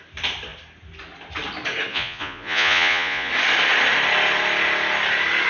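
A few clicks and knocks, then about three seconds in an electric drill starts up and runs steadily with a high whine, drilling into the wall to take plastic wall plugs for the wall cabinet.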